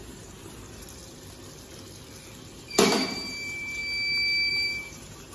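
Water gushing from a sink tap for about two seconds, starting suddenly about two and a half seconds in, with a steady high whistle over the rush of water.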